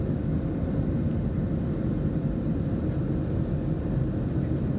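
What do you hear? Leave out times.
Steady in-flight noise of a Boeing 737-800 airliner, an even rush of airflow and jet-engine sound with one steady hum, unchanging throughout.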